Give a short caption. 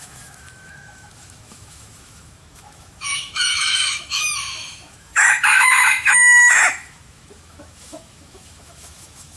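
Chickens calling.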